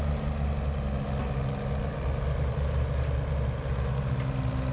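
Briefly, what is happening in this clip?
A large engine running steadily at a constant idle speed, with a deep even hum and fainter tones above it that slowly rise and fall.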